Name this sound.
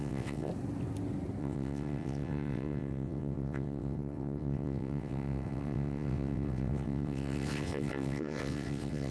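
fishing net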